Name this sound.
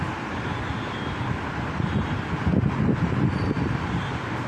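rumble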